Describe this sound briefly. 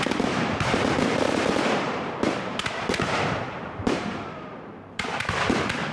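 Fireworks.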